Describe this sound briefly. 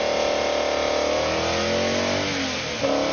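Aluminum 283 cu in Chevrolet V8, breathing through four twin-throat carburetors with open velocity stacks, heard from right beside the engine inside the cabin, accelerating hard. The engine pitch climbs, drops back at two gear changes, climbs again.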